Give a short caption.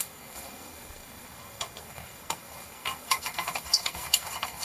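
Small screwdriver working screws into a metal enclosure.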